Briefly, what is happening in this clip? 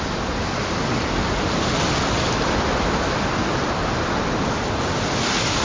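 Rough surf with waves breaking and splashing, over a steady rush of wind.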